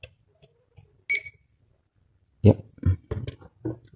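Handling noise from a bare metal-framed LCD panel being picked up: a few light clicks, a brief high ring about a second in, then a run of knocks and rattles in the second half.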